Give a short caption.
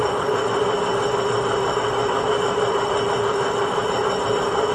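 Steady diesel locomotive sound from a Loksound 5 decoder in an HO scale WDG4 model, playing through the model's small speaker as the locomotive runs, with a strong steady tone and no change in level.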